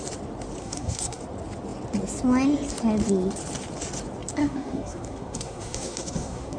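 Soft, indistinct voices with light, scattered rustling and crinkling of wrapping paper as small paper-wrapped packages are handled.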